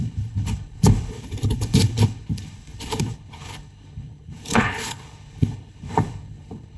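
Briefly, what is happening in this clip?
Chef's knife cutting through hard raw sweet potato on a plastic cutting board: irregular knocks as the blade hits the board, with the blade rubbing through the dense flesh between them.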